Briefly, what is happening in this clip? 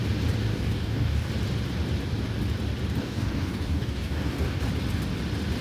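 Detroit Diesel 8V92TA two-stroke turbocharged V8 in a Wanderlodge RV bus, newly fitted with four new pistons and liners, pulling steadily at highway speed. It is heard from inside the cab as a steady low drone mixed with tyre and wind noise.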